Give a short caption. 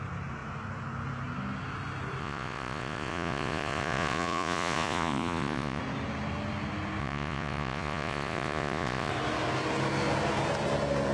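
Ferrari 599 GTO's V12 engine pulling away at moderate pace.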